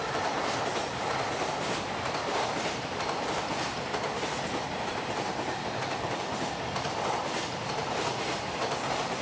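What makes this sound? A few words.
freight train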